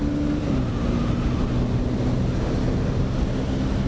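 Honda CB300's single-cylinder engine running steadily as the motorcycle cruises, with wind noise on the microphone. The engine's pitch dips slightly about half a second in.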